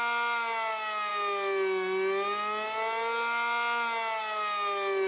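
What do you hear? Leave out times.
ACA Cyclone 125 siren sounding a steady tone rich in overtones.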